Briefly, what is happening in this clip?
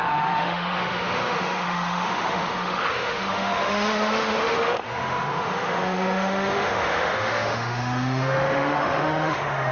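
A car's engine being driven hard on a track, its note climbing and falling again and again with a few brief cuts as it comes off and back on the throttle, while its tyres squeal through the corner.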